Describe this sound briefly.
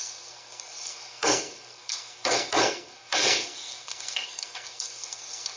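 Hammer driving nails through a beaver hide into a plywood board.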